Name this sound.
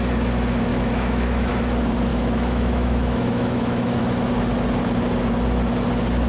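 engine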